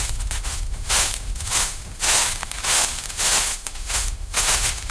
FX Footsteps Leaves 01
walk, footstep, foot, footsteps, step, feet, foley, shoe, walking, steps